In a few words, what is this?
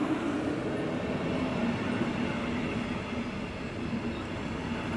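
diesel locomotive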